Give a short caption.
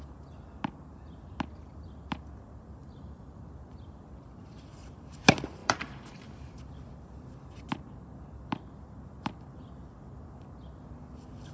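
Tennis balls being hit and bouncing.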